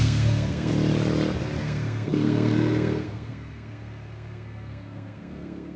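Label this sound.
motorcycle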